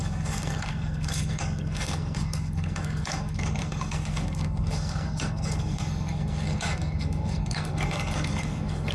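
Scissors snipping and picking at the sticky tape on a cardboard chocolate box: scattered small sharp clicks, a second or so apart, over a low steady hum.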